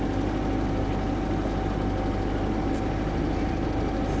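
1991 VW Jetta 16v's four-cylinder engine idling steadily, heard from inside the cabin.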